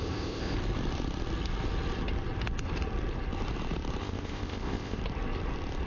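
Steady low rumble of wind rushing over the action camera's microphone and road-bike tyres rolling on the road while riding, with a few faint clicks about two and a half seconds in.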